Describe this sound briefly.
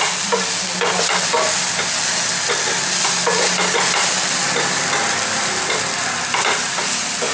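Yardlong beans and potato strips sizzling in oil in a nonstick pan while a wooden spatula stirs and turns them.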